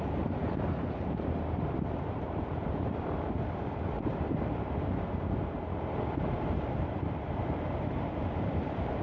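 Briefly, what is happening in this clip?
Yamaha MX King 150 motorcycle with a modified aftermarket exhaust, its single-cylinder four-stroke engine running steadily at road speed, heavily mixed with wind rushing over the microphone.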